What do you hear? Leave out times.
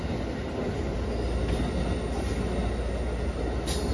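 Amtrak passenger train of stainless Amfleet coaches rolling past at low speed on a curve, with a steady rumble of wheels on rail and scattered clicks of wheels over joints.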